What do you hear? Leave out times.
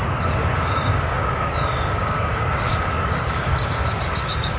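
Boeing 777-300ER's GE90 jet engines rumbling steadily as the airliner rolls out along the runway after touchdown.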